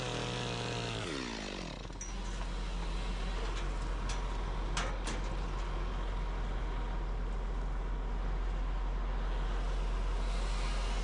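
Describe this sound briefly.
Heavy diesel engine running steadily.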